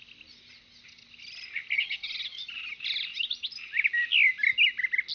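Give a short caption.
Birds singing.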